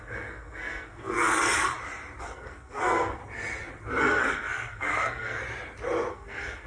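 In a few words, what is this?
breathing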